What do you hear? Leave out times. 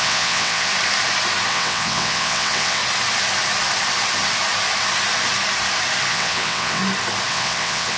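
Chopped pineapple sizzling steadily in hot ghee in a pan as it is stirred with a spatula. The fruit is cooking down in its own juice.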